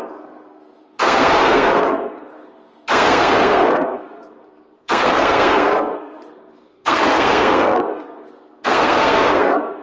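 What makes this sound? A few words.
gunshot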